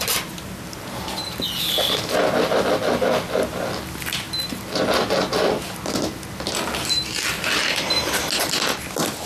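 Chihuahua puppies playing on a plush blanket and a parquet floor: light rustles, scuffs and scattered clicks of small paws and claws. Two sharper clicks come near the end.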